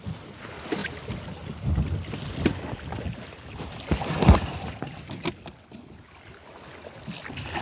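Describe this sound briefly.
Wind buffeting the microphone and sea washing against a wooden sailing raft, swelling and easing, with scattered sharp knocks.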